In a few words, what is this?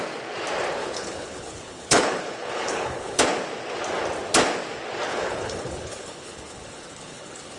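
pistol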